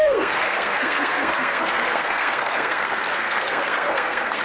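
An audience applauding steadily in a hall, with one voice giving a short whoop right at the start.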